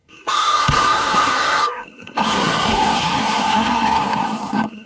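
A loud horn blast starts about half a second in and holds for about a second and a half. Soon after it, a glitter-bomb bait package sprays its glitter out with a steady whirring hiss lasting a couple of seconds.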